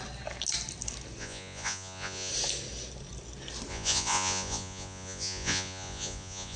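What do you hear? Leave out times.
Close-up chewing of a person eating fried eggplant with her hands: wet mouth sounds broken by irregular sharp clicks and lip smacks.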